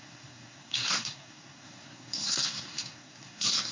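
Pages of a Bible being turned by hand while leafing to find a passage, in three short papery rustles about a second apart.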